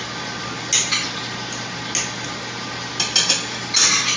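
Metal knife and fork scraping and clinking against a plate while cutting cooked pork steak: a few short, separate scrapes and clicks, the loudest about four seconds in.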